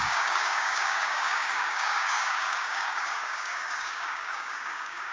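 Congregation applauding, a dense patter of many hands clapping that slowly dies down toward the end.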